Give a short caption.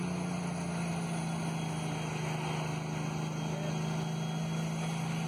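Kenworth T800 tractor-trailer's Cummins ISX diesel running steadily on engine brake on a downhill grade, its note slowly sinking.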